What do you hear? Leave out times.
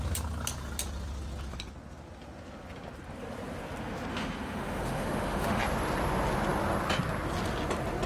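A hammer strikes a steel tapping rod as it is driven into the slag tap hole at the base of an iron-smelting shaft furnace, opening it so molten slag runs out. The strikes come as repeated sharp knocks over a steady rushing background.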